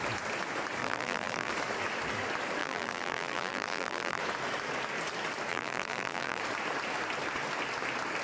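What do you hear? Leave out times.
Audience applauding steadily and at length after a band's piece ends.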